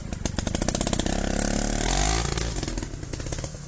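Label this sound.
motorcycle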